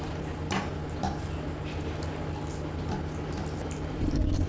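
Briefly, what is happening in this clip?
Fingers mixing and squishing soft khichdi on a plate, with small wet clicks and smacks over a steady low hum.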